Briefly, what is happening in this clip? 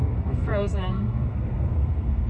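Several people's voices talking and calling out in the background over a steady low rumble.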